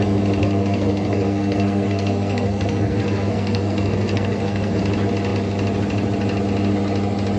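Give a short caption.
Electric motor running steadily at constant speed, turning a homemade lathe spindle: an even, unchanging hum.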